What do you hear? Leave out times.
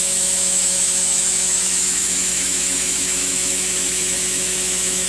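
International 1150 grinder-mixer running, its PTO-driven hammermill grinding shelled corn as an auger pours the grain into the hopper: a steady whirring hiss over a low steady hum.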